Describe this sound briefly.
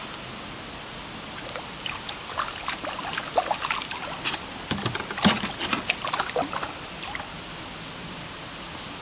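A hooked carp splashing at the surface as it is played in on a rod. The splashes are faint and come in two spells.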